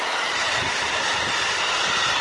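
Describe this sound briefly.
Freight wagons of a works train rolling past close by: a steady rolling rumble with irregular clacking of wheels over rail joints.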